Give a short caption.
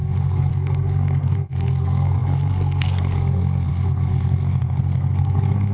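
A 4x4's engine running steadily as it drives through snow.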